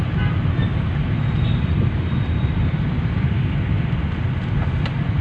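Steady low rumble of road and engine noise heard from inside a moving car in city traffic, with a short click near the end.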